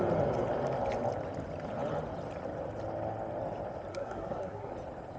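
Choppy water lapping and splashing at the edge of the boat-race course. Early on, a faint drone from distant boat engines falls in pitch and fades, and the sound slowly gets quieter.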